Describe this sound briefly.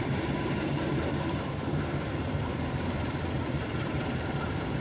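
Passenger train carriage rolling out of a station, running steadily with a low rumble.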